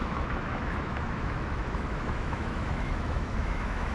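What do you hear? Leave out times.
Downtown street traffic heard from a moving bicycle: a steady rumble of passing cars and trucks, with wind on the microphone.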